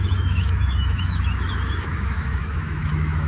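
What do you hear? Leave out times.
Outdoor background of birds: scattered short high chirps over a steady low hum.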